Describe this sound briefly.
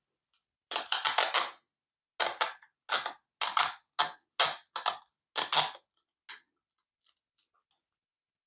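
Clear sticky tape being pulled off the roll of a Sellotape desk dispenser.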